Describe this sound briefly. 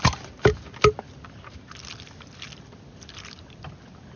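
Hands stuffing wet marinated pork and onion mixture into a green bamboo tube: soft, irregular squelching and rustling.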